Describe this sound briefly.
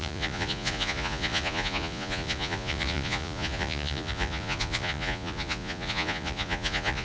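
Typing on a modded GMMK TKL tenkeyless mechanical keyboard with lubed Akko Ocean Blue tactile switches, tape-modded PCB, tuned and lubed stabilizers and MA-profile keycaps: a steady stream of key clacks with quicker runs of strokes now and then.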